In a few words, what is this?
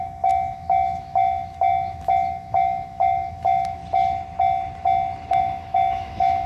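level crossing bell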